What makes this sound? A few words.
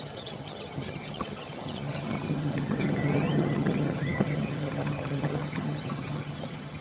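golf shot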